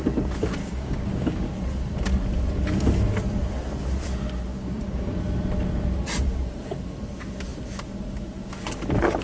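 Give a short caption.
Vehicle running, heard from inside the cab: a steady low rumble and hum, with scattered short knocks and clicks.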